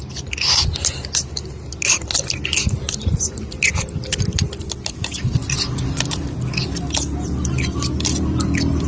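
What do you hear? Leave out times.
A person chewing mouthfuls of dal and rice, with many small, sharp clicks of a steel spoon against the steel bowl and teeth scattered through it.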